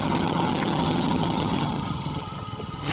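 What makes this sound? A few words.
engine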